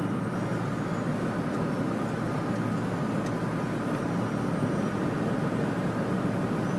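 Steady road and tyre noise on a wet road, heard from inside a car cruising at highway speed, with a faint steady whine running through it.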